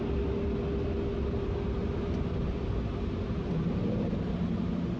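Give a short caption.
Automatic car wash blowers running, a loud roar with a steady whine, heard from inside the car.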